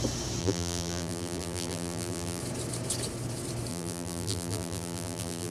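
A cloth towel rubs across a wet plastic tail-light lens. From about a second in, fine wet sandpaper scrubs back and forth over the lens in quick short strokes, cutting back a smoked tint coat that came out too dark. A steady low hum runs underneath.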